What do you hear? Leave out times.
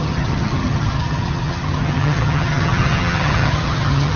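Rainy street ambience: a motor vehicle's engine runs close by.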